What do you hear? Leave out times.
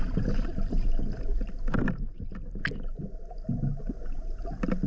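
Water heard underwater through a submerged camera.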